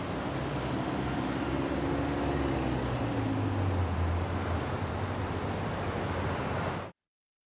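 Street traffic noise, a steady rumble of vehicles, that cuts off suddenly about seven seconds in.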